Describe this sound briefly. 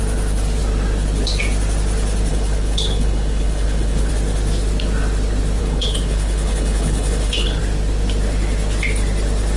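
Graphite pencil shading on paper: faint scratching of the lead.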